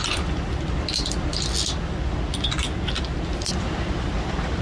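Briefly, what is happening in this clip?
Scattered light clicks and taps of metal parts as clutch springs, the pressure plate and a socket tool are handled and fitted on a pit bike's clutch, some in quick little clusters.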